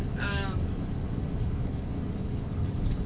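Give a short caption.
Steady low rumble of an idling semi truck's diesel engine, heard from inside the cab.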